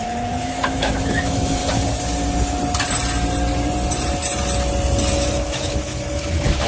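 Telehandler's diesel engine running with a steady whine that steps up slightly in pitch twice, and a few sharp metallic knocks and creaks as its forks work under the old car.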